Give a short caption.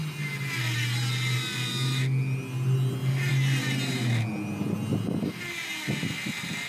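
Handheld rotary tool with a small grinding stone running with a steady whine. Its pitch sags each time the stone bites into a steel ring gear tooth of a Ford 7.5-inch differential.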